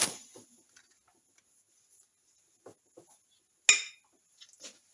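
Hand-handling of small metal parts and wiring at a workbench: a short scraping rustle near the start, a few soft taps, and a sharp metallic clink about three and a half seconds in.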